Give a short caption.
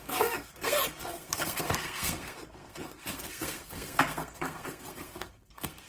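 Hands handling a polyester camera bag: irregular scratchy fabric rustling and scraping as its padded dividers are moved, with a few sharper knocks.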